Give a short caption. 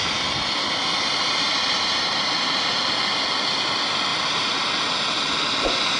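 Gas brazing torch burning with a steady hiss, heating a brazed copper pipe joint on an air conditioner's outdoor unit so the pipe can be pulled off with pliers.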